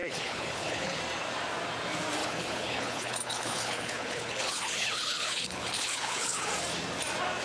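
Zipper on an inflatable bubble tent's vestibule door being pulled open, over steady hall noise with background voices.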